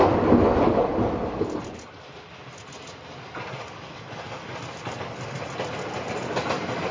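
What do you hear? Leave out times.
Ichibata Electric Railway electric train passing, wheels clacking over the rail joints.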